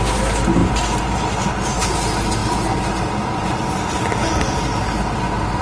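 Steady mechanical hum, with a faint high tone held throughout.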